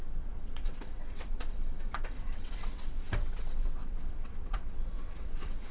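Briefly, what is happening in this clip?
Scattered clicks, knocks and scrapes of objects being handled, over a steady low hum.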